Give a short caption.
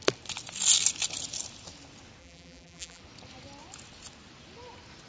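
A knife peeling the dry, papery skin off a red onion.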